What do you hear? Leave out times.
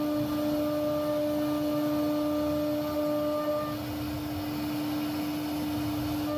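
CNC router spindle running at high speed, its bit carving a floral relief into a wooden door panel: a steady whine over cutting noise.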